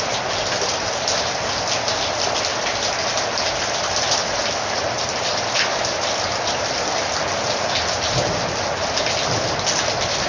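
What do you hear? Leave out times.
Heavy rain falling steadily, with many sharp individual drop impacts over a dense, even hiss.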